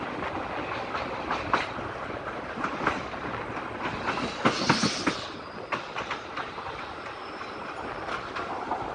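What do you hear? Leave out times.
Passenger train running, heard from beside its coaches: wheels clattering over the rails.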